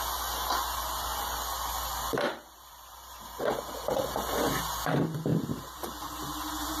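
Knocks and taps of objects handled on a wooden tabletop over a steady hiss, starting with a sharp click about two seconds in. A low steady tone comes in near the end.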